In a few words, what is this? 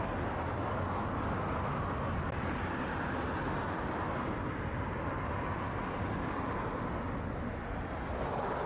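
jet airliner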